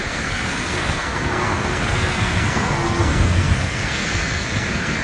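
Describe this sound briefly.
Road traffic noise: a steady rumble of passing vehicles that swells a few times as vehicles go by.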